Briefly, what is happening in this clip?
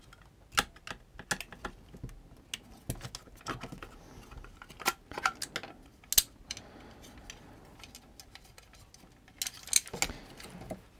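Irregular clicks and knocks of a plastic time-switch casing and its clock assembly being handled and taken apart by hand.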